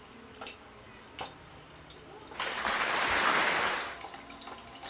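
Boiled pork leg going into hot cooking oil: a burst of sizzling starts about two and a half seconds in and dies down after about a second and a half. A few faint clicks come before it.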